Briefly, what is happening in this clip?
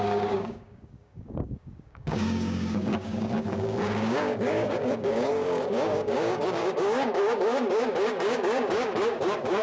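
Six-cylinder racing motorcycle engine spun on a roller starter, firing rapidly and unevenly.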